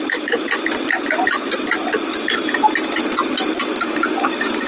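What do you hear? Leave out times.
Spoon beating egg inside a steel tumbler.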